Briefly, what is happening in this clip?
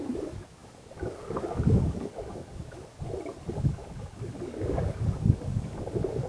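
Wind buffeting the microphone and water rushing along the hull of a small sailboat under way, rising and falling in uneven gusts.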